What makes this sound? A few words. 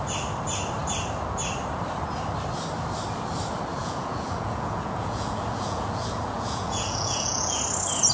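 bird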